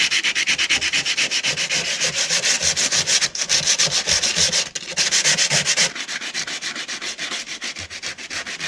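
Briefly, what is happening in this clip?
Sandpaper rubbed by hand over the car's rusted body panels in quick back-and-forth strokes, to prepare the surface. The rasping is steady and rhythmic.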